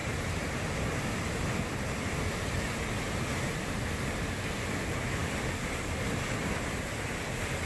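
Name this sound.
spillway water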